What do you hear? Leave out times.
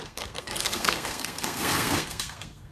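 A packaging bag being opened and handled.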